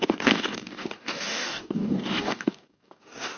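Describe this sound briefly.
Handling noise of a clip-on lapel microphone being fiddled with and reclipped at the chest.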